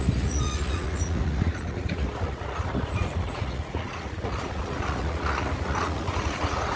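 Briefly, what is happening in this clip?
Ashok Leyland bus driving past close by.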